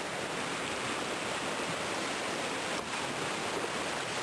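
Whitewater river rapids rushing steadily, churning white water around the raft.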